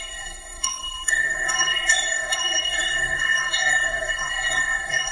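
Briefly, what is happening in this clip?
Chimes ringing.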